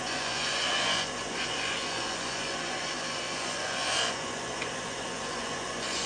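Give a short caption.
Wood lathe running steadily while a turning chisel cuts into a spinning wooden blank, shaping beads.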